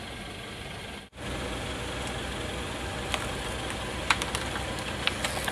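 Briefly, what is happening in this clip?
Car engine idling steadily while the car creeps forward.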